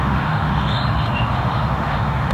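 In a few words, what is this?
cricket bat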